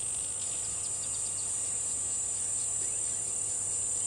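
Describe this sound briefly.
Steady high-pitched insect chorus.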